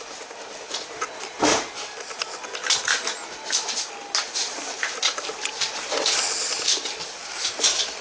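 Saint Bernard puppies scrabbling and shuffling on a blanket in a wire pen: irregular scratching, rustling and small clicks, with one sharper knock about one and a half seconds in.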